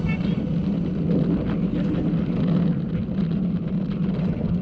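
Luge cart's wheels rolling down a concrete track, a steady rumble, with wind noise on the microphone from the cart's speed.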